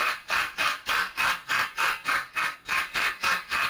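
A man's put-on, disguised laugh in place of a Santa 'ho, ho, ho': a long, even string of short, sharp laugh syllables, about three or four a second.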